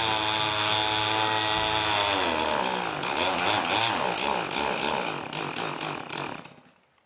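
Stihl MS 291 two-stroke chainsaw in a chainsaw mill, ripping a pine log at full throttle. From about two and a half seconds in its pitch sags and wavers under load. It dies out about six and a half seconds in, having run out of fuel.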